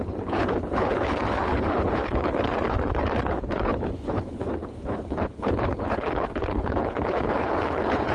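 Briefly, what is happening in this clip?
Wind buffeting the microphone from a moving vehicle, over a steady rumble of road noise on a wet road.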